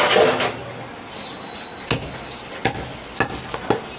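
Butcher's knife and goat meat knocking on a wooden log chopping block: a brief noisy scuffle at the start, then four sharp knocks about half a second apart in the second half.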